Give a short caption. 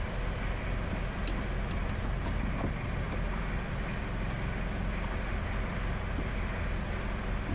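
Steady background vehicle noise, with scattered clicks and knocks from hand work on the fuel filter fittings in a diesel car's engine bay.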